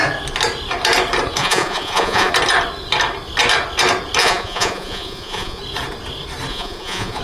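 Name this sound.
still column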